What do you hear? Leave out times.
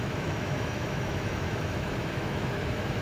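Steady cockpit noise of an Airbus A319 rolling slowly on the apron: the jet engines at idle mixed with the hiss of the cockpit ventilation.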